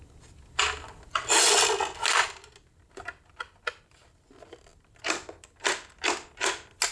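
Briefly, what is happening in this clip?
Plastic clicks and a scraping rustle as a Nerf Zombie Strike Brainsaw toy blaster is handled.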